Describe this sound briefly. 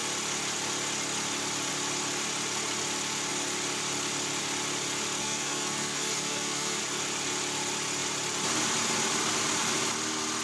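Honda CB400D Super Hawk III's air-cooled parallel-twin engine idling steadily through an exhaust the owner calls nearly straight-piped.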